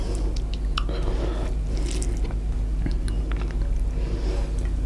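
Close-miked eating sounds of a person eating chicken curry and rice by hand: chewing and wet mouth clicks and smacks, scattered and irregular, over a steady low hum.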